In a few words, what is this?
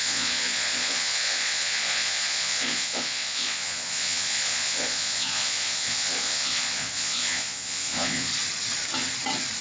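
frying food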